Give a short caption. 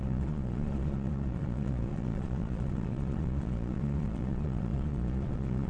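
Steady low rumble of a car driving at road speed, heard from inside the cabin: tyre and engine noise.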